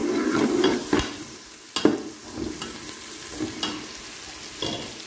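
Ginger-garlic paste and fried onions sizzling in hot oil as they are stirred with a slotted metal spatula. The spatula clinks sharply against the metal pot a few times.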